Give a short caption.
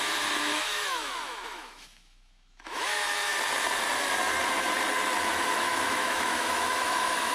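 Small Husqvarna chainsaw cutting through a birch log.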